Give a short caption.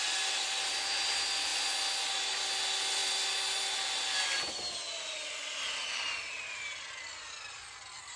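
Electric circular saw cutting lengthwise along a cedar slab at a steady pitch.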